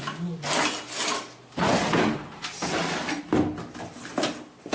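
Objects being rummaged and moved about on and under a wooden table: a string of scrapes, rustles and knocks, with a sharp clack about three and a half seconds in and another near the end.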